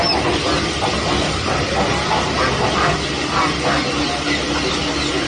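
A brood of quail chicks peeping continuously, many short, high cheeps overlapping.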